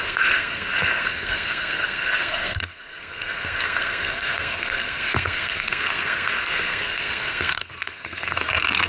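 Fire hose spraying water: a steady rushing hiss with a few sharp clicks, then a louder burst of spattering spray about eight and a half seconds in.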